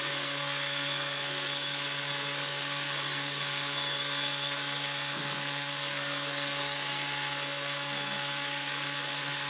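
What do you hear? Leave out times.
A benchtop thickness planer running steadily and loudly: a constant motor whine and hum over a rushing noise.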